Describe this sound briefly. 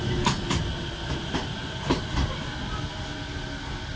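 Electric train on JR East's Uchibo Line running, heard at a slightly open carriage window: a steady rumble with sharp clicks and knocks of the wheels over the rail joints. A thin whine slowly falls in pitch.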